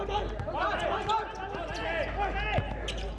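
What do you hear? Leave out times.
Players and spectators shouting and calling out across a small-sided football match, with several sharp thuds of a football being kicked and bouncing on the hard court.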